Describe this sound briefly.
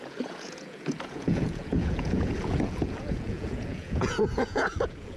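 Kayak moving through a shallow creek riffle: water rushing and splashing around the plastic hull.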